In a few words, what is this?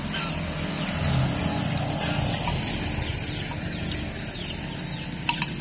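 chicken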